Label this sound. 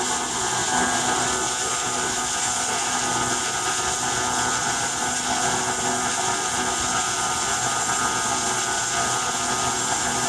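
engine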